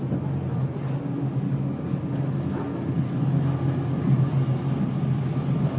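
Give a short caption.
Moving passenger train heard from inside the carriage.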